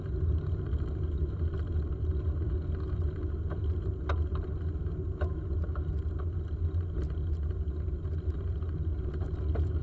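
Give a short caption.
Bicycle rolling along a paved path, heard through a handlebar-mounted camera: a steady low rumble of tyres and frame vibration, with scattered light clicks and rattles.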